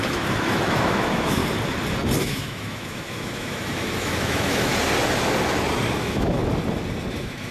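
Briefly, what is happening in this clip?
2002 Suzuki GSX1400's oil-cooled inline-four, fitted with a Baby Face aftermarket exhaust, running at idle.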